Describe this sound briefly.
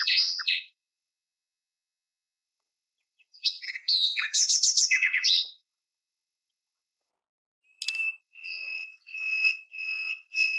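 Bird chirps and whistles in short bursts with silence between them, including a run of about seven repeated whistled notes.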